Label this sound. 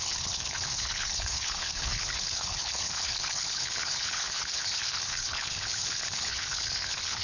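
frying oil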